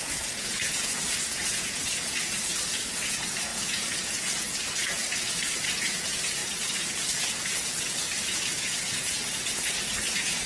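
Heavy, steady rain: an even hiss with many separate drop impacts scattered through it.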